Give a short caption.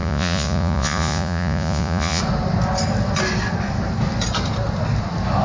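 Metal spatula scraping and clinking on a steel teppan griddle as an okonomiyaki is lifted and moved, with a few sharp clinks.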